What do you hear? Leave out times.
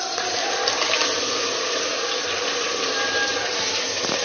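Ginger-garlic paste sizzling steadily in hot oil and fried onions in a pressure cooker.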